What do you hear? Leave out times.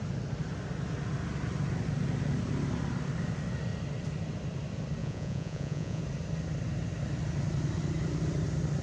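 A steady low motor hum runs throughout, rising and falling gently in level.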